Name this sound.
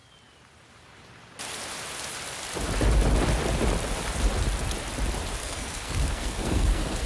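thunderstorm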